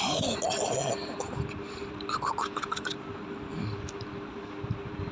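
Kitten play-biting and clawing at a finger: a quick cluster of soft clicks and scratches about two seconds in, with a brief murmured voice near the start and again near the end over a faint steady hum.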